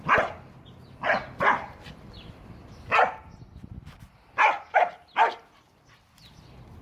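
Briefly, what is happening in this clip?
Corgi barking in play, about ten short sharp barks in irregular bunches of one to three.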